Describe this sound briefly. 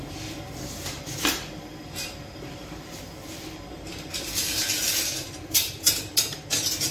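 A sangak baker's long iron peel and hook scraping and clinking against the hot pebble bed of the bread oven as the bread is worked and lifted out.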